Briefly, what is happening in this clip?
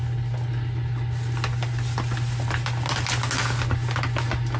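Kitchen cooking sounds.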